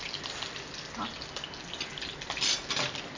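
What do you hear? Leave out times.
Hot oil sizzling and crackling as a tempering of mustard seeds, dried red chillies, curry leaves and asafoetida fries in a pan.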